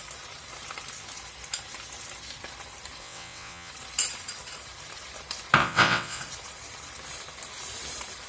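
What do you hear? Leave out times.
Chopped potatoes, chorizo and vegetables sizzling gently in oil in a pot over low heat, a steady soft hiss. A few sharp knocks and clinks against the pot break in.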